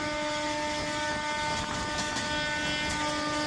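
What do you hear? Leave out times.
Electric multiple unit (EMU) local train's horn blaring almost without pause.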